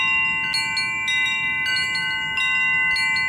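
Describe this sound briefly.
Wind chimes ringing.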